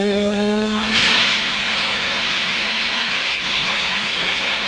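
Toyota Corolla WRC rally car's turbocharged four-cylinder engine running at high, steady revs, with a hiss of tyres and gravel from about a second in. Near the end the revs dip and climb back a few times.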